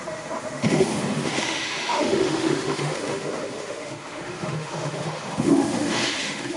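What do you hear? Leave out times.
Crane wall urinal flushing from its chrome manual flush valve: water rushes into the bowl with several surges.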